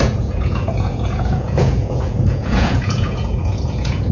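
Blended vegetable juice squeezed through a cotton nut milk bag, dripping and trickling into a glass pitcher, with a few sharper splashes.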